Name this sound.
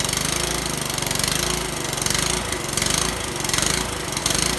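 lawn mower engine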